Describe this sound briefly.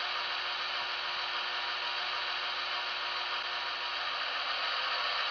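Factory-fitted ESU 3.5 sound decoder of a Roco H0 TEE RAm diesel railcar model playing its diesel engine sound through the model's small speaker.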